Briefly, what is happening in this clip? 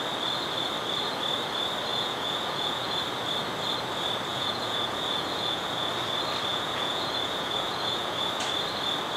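Crickets chirping in a steady, evenly pulsing high trill over a constant background hiss.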